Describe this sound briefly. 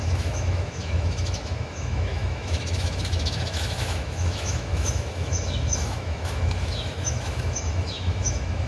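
Small birds chirping in short, scattered calls over a steady low rumble.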